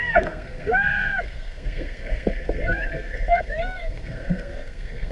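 Pitched calls heard underwater: about six short calls in a row, each rising and falling in an arch, over a steady low rumble of water.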